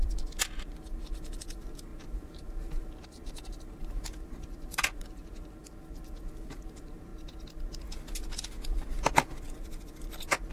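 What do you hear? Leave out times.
Hands handling and swapping Jinhao 100 Centennial fountain pen parts: light, scattered clicks and taps as the acrylic barrels, sections and finials are unscrewed and fitted back together.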